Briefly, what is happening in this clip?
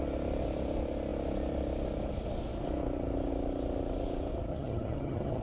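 Honda 350X ATV's single-cylinder four-stroke engine running under throttle, its pitch rising and falling several times as the throttle is opened and eased off.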